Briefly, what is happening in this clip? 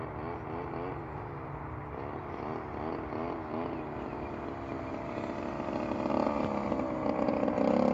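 Radio-controlled aerobatic model airplane flying overhead.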